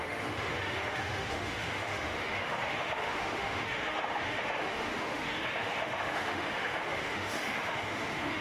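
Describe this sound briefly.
Container wagons of a long Pacific National freight train rolling past on steel rails: a steady wheel rumble and clatter, with a thin high wheel squeal running through it.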